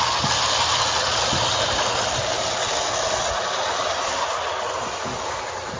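Bassett-Lowke clockwork 4-4-0 locomotive running, its wound-spring motor whirring and its tinplate coaches rattling over the track, fading toward the end.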